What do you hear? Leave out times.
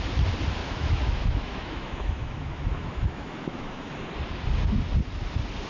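Wind blowing on the microphone.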